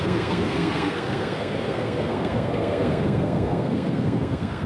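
Steady wind buffeting the microphone over the rush of waves and spray as boats drive through a choppy sea.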